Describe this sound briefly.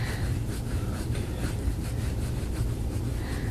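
Gua sha scraping tool drawn repeatedly over oiled skin on a man's back, a soft rubbing.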